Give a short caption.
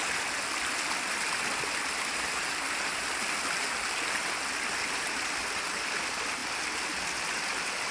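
Small stream flowing.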